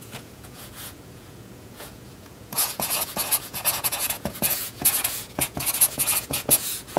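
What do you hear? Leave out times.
Handwriting with a pen on paper.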